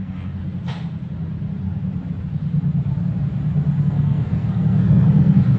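Low, steady engine rumble of a motor vehicle, growing steadily louder; a faint click about a second in.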